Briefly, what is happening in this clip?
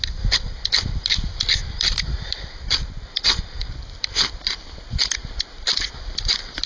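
Ferro rod fire starter scraped again and again with a metal striker to throw sparks into a tinder bundle of newspaper and dry grass: quick sharp scrapes in bursts.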